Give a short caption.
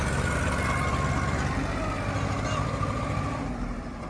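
Diesel engines of a Sonalika DI-740 and a Mahindra 255 tractor running hard under load, pulling an overloaded trolley through deep mud.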